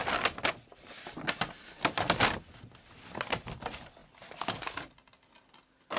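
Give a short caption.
Close handling noise: irregular rustling and crackling of a boxed film package and a fabric blanket being moved against the camera's microphone.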